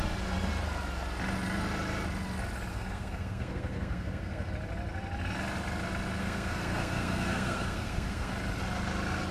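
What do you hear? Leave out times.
ATV engine running under load, its revs rising and falling.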